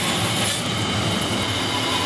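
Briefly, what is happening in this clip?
Bandsaw with a diamond-ground Fresh Cut blade running and ripping through hardwood, a steady whir and hiss of the blade in the cut.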